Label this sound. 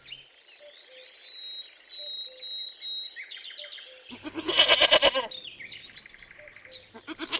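goat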